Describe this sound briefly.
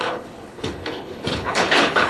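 Foosball table in play: irregular sharp clacks and knocks as the figures on the steel rods strike the ball and the ball and rods bang against the table.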